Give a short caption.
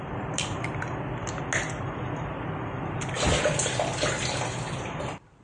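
Eggs being cracked.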